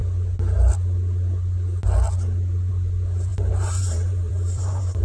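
Felt-tip marker drawing on paper in about five short scratchy strokes, over a steady low hum.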